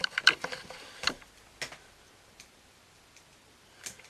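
Clicks and light knocks from small objects being handled on a desk close to the microphone. There is a quick irregular run of them in the first two seconds, then two faint ticks.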